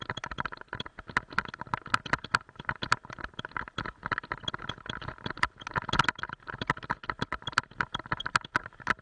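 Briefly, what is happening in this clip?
Continuous rattling and knocking of a camera mount jolting over a rough dirt and grass trail, with a steady whine running underneath.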